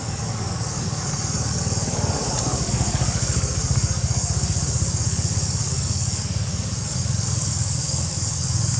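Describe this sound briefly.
Steady, high-pitched chorus of insects.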